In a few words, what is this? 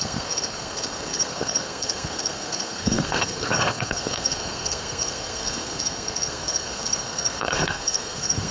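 cricket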